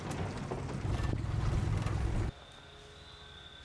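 Motorboat running underway: a low engine rumble with water and wind noise and a few sharp knocks. About two and a half seconds in it cuts off abruptly to a much quieter ambience with a faint steady high-pitched tone.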